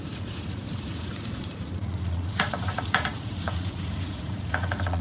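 Wet squelching and rustling of kimchi being mixed by a gloved hand in red chili paste, over a steady low hum, with two short runs of quick clicks and crinkles partway through and near the end.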